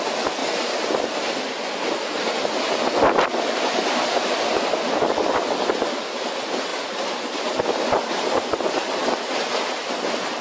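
Storm waves breaking and rushing on a rough sea, with wind buffeting the microphone in an even, noisy roar. There is a louder burst about three seconds in.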